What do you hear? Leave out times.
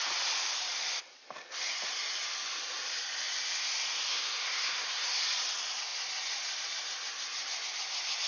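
Hand pressure sprayer hissing as its lance nozzle sprays water into the froth on a bucket of ore slurry, breaking the froth down.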